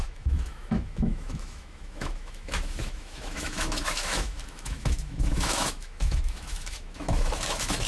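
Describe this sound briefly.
Trading-card packs and their cardboard hobby box being handled and opened by hand: irregular rustling and crinkling with scattered light knocks.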